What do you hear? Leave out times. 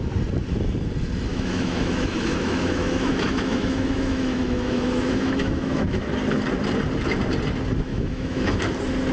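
Caterpillar 320D excavator's six-cylinder diesel engine running steadily under load while the bucket digs into breccia stone and gravel, with scattered knocks of stone on steel.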